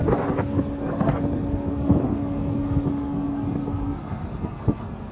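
Wind buffeting the microphone over the rumble of road traffic, with a steady hum that holds for about four seconds and then stops.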